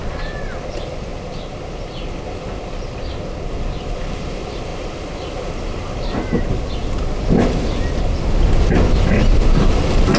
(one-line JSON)
{"title": "Nowieczek, Nowieczek, Polska - gutter", "date": "2019-06-27 17:53:00", "description": "a branch scratching a metal sheet gutter on the roof. gentle hum of a water pump in the background. power saw operating. kids playing in a homestead across the street. (roland r-07)", "latitude": "52.01", "longitude": "17.11", "altitude": "85", "timezone": "Europe/Warsaw"}